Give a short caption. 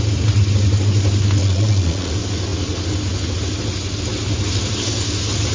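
Chicken pieces sizzling as they are tipped into hot oil with softened onions and garlic in a frying pan, over a steady low hum.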